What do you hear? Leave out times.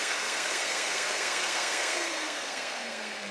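Electric belt sander with a vacuum dust extractor on its hose, switched off and running down.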